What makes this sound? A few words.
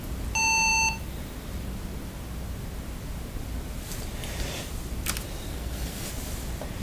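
computer beep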